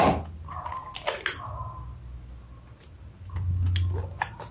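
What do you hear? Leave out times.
Hands handling slime and plastic toy containers over a glass bowl: scattered clicks, taps and sticky crackles.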